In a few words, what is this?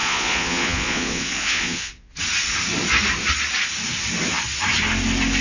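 sander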